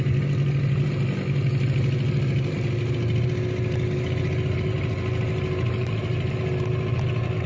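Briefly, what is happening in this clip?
A longboat's engine running steadily under way.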